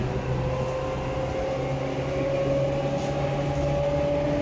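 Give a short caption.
Seibu 2000 series electric train pulling away and accelerating, heard from inside the car near the line breaker. The traction motor and gear whine rises steadily in pitch over the low rumble of the wheels on the rails.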